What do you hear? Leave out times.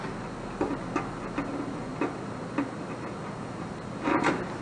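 Scattered clicks, taps and knocks of hands handling parts and wiring inside a sheet-metal air handler cabinet.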